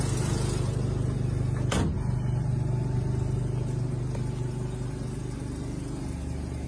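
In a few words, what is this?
car engine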